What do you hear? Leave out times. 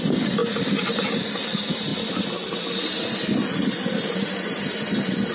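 Steady hiss of steam from a clay handi of mutton curry, freshly unsealed after 40 minutes' cooking and still steaming hot.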